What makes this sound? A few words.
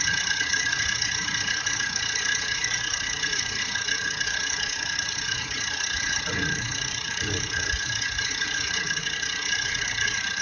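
background noise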